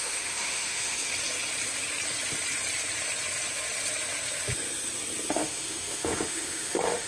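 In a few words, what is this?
kitchen tap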